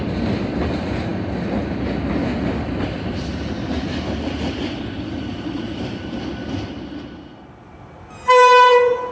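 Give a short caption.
Freight trains passing close by: loaded wagons rolling over the rails.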